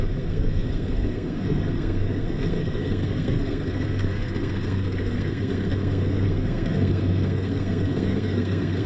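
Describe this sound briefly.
Kubota DC-70Plus rice combine harvester's diesel engine running steadily under load as the machine cuts and threshes rice, a continuous low drone with no break.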